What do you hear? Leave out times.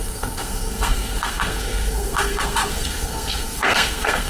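Small plastic and glass clicks and taps as perfume is pushed from a plastic syringe into a small glass decant vial.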